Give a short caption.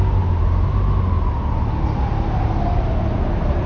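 City street traffic: a steady low rumble of passing cars and trucks.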